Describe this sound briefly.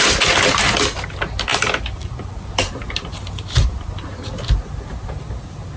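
Small clicks and taps of fingers handling a gingerbread house, knocking and pressing on its hard gingerbread roof panels.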